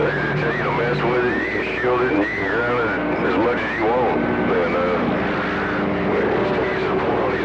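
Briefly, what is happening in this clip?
A CB radio's receiver speaker carrying garbled, warbling on-air voices that are hard to make out, with whistling tones over a steady static hiss.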